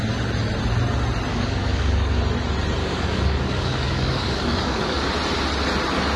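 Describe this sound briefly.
Heavy tanker truck's engine rumbling as it approaches along a dirt road.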